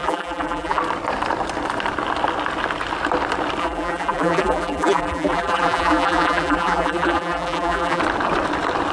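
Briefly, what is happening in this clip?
Bicycle tyres rolling over a gravel track, a steady crunch with frequent small clicks and rattles from the bike.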